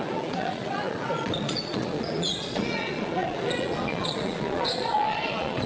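Basketball court sound in an indoor arena: a ball bouncing on the hardwood floor, a few short high sneaker squeaks, and distant voices of players and crowd echoing in the hall.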